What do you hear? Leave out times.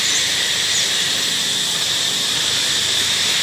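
Steady high-pitched drone of an insect chorus, with a few faint short clicks scattered through.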